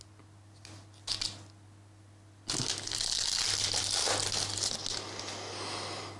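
Foil wrapper of a Panini Prizm soccer trading-card pack being torn open and crinkled. A couple of brief crinkles come about a second in, then a louder stretch of tearing and crinkling starts just before three seconds in and dies away after about five seconds.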